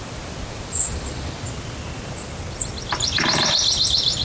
Excerpt from overnight recording. Microphones attached to a tree facing a wildlife pond in a remote forested area. The pond is surrounded by pine trees and the constant sound of wind in the trees. The night was also cold and relatively quiet and the recording setup was not ideal for a quiet soundscape. Never-the-less, this excerpt captures the pre-dawn soundscape at about 5 am, with pileated woodpecker calls and woodpecker drumming, crows and other birds not yet identified.
Arkansas, United States of America